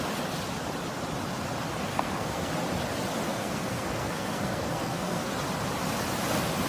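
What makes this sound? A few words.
ocean waves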